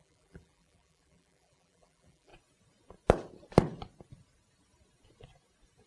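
Two sharp knocks about half a second apart, a little over three seconds in, as the seat back and tools are handled on the workbench, with a few faint taps around them.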